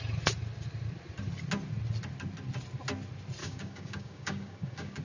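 Irregular sharp clicks, one to three a second, over a steady low rumble.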